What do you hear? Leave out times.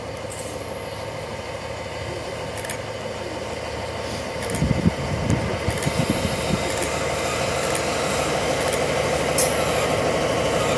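Class 204 (V100-type) diesel locomotive running light.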